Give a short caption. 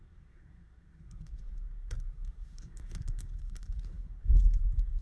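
Fingers typing on an iPhone's touchscreen keyboard.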